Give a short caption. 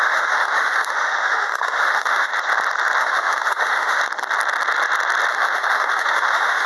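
Jet engines of an Airbus A320-232 (IAE V2500 turbofans) running on the runway ahead of take-off.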